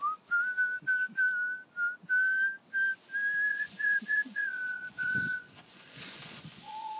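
A person whistling a tune: a run of short notes at about the same pitch, breaking off about five and a half seconds in. A rustling noise fills the break, then a few lower notes follow.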